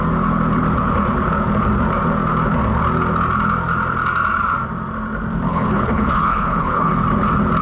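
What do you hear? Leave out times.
Small milling machine running under load, its four-flute cutter side-milling a block of mild steel: a steady motor and gear hum under a continuous cutting whine.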